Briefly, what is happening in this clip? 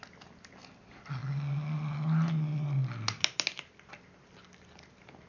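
Black domestic shorthair cat chewing raw chicken leg and thigh pieces with bone and skin on, with scattered sharp crunches of bone.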